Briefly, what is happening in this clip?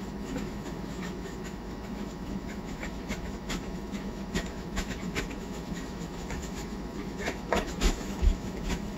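Hands rolling and pressing bread dough on a floured wooden board.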